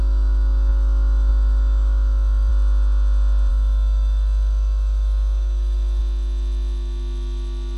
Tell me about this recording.
Electromagnetic recording during a walk below a 70 kv electric line.